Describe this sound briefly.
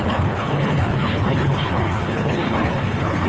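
Cleaver chopping grilled meat on a chopping block.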